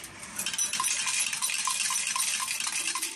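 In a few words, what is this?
change machine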